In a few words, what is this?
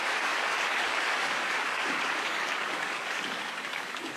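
crowd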